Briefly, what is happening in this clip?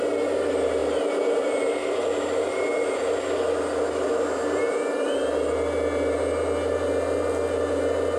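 Electric hydraulic pump of a 1/14 Kabolite 970 RC excavator running steadily, with a thin whine gliding up and down in pitch as the boom, stick and bucket move.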